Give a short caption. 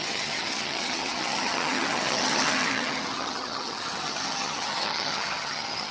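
Road traffic noise.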